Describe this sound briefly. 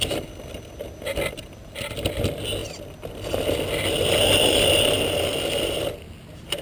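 Gmade Sawback scale RC rock crawler climbing over rocks. Its Holmes Hobbies 27-turn brushed electric motor and geared drivetrain whir in short bursts as the throttle is worked.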